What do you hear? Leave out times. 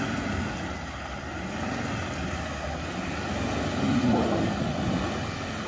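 A 4WD ute's engine pulling through deep muddy ruts.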